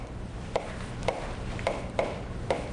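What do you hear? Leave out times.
Chalk tapping and scraping on a blackboard as a formula is written: about ten short, sharp clicks at uneven intervals over a steady low room hum.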